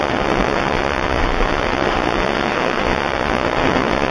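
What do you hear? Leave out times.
Recording of ocean surf: waves washing in and drawing back.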